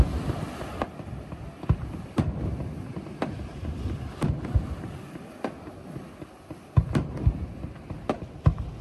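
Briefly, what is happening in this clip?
Fireworks display.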